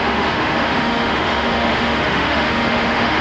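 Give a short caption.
Diesel engine of a Peterbilt 379 semi tractor, running bobtail, as the truck rolls slowly toward the microphone.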